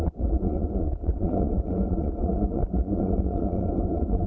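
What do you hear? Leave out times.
Steady low rumble of wind buffeting a bicycle-mounted microphone, mixed with the noise of the bike's tyres rolling along the trail, with a few brief dips.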